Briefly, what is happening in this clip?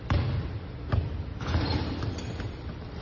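Basketball bouncing on a hardwood gym floor, about ten bounces at uneven intervals.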